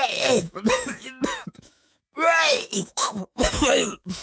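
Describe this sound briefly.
A man coughing and groaning in about six strained, hawking bursts, as though bringing up thick phlegm.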